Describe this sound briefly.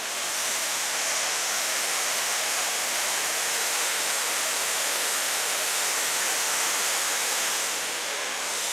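Steady rushing of a waterfall, an even hiss of falling water.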